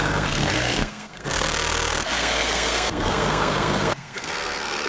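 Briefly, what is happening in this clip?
Industrial sewing machines running fast, stitching fabric and elastic, in short runs that break off abruptly several times.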